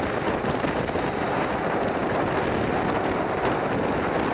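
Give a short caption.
Motorcycle engine running steadily while riding, mostly buried under heavy wind buffeting on the microphone.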